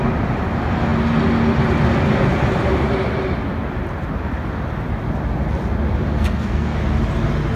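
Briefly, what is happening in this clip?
Steady outdoor ambience.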